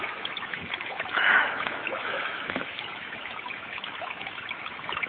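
Water lapping and trickling against a small boat's hull, a faint steady background, with one brief louder sound about one and a half seconds in.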